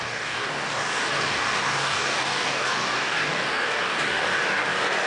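Road traffic passing on a city street: steady vehicle noise that grows slowly louder, swelling further near the end as a vehicle comes close.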